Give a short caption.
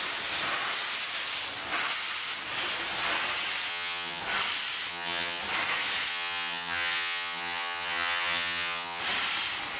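Steam locomotive moving off.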